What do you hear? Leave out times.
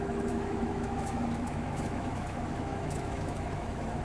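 Battery crushing and sorting plant running steadily: the drone of its motors and belt conveyor, with scattered sharp ticks.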